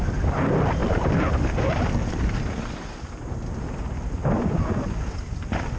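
Wind buffeting a helmet-mounted GoPro's microphone while a mountain bike rolls down a dirt trail, with tyre noise on the dirt underneath. The rumble swells in gusts, eases about halfway through, then builds again.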